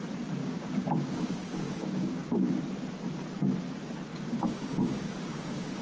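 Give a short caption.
Small water splashes and light knocks beside a plastic fishing kayak as a smallmouth bass is handled and dipped in the creek. About nine short, sharp sounds come at irregular intervals over a quiet steady background.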